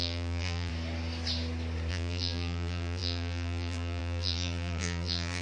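A steady low hum, with short high chirps from a bird repeating about once a second and a couple of faint clicks.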